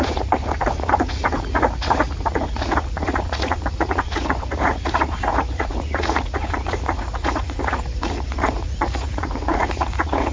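Boston terrier puppies suckling from their mother, hungry after a night away from her: a fast, irregular run of small smacking and sucking clicks from several mouths at once.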